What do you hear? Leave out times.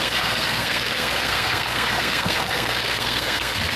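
Steady rain falling at night, an even hiss of drops with fine crackle throughout.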